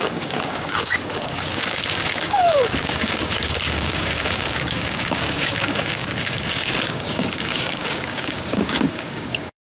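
Plastic snack packet crinkling and rustling, with scattered crunching clicks and one short falling squeak about two and a half seconds in.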